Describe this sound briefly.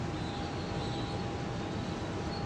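Steady rumbling hiss with a constant high hum through it and faint short chirps now and then; no bangs or sudden sounds.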